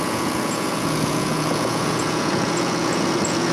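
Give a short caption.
A motor vehicle's engine running steadily and loudly throughout.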